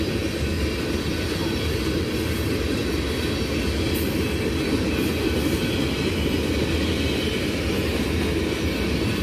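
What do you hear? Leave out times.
Freight train cars rolling past: a steady rumble of steel wheels on the rails, with a few faint clicks early in the passage.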